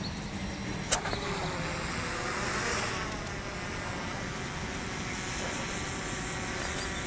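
Steady outdoor background noise that swells about two and a half seconds in and eases off, with one sharp click about a second in.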